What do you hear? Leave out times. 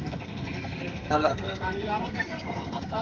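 Steady low rumble of a motorboat's engine running.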